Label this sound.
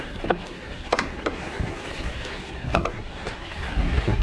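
wind noise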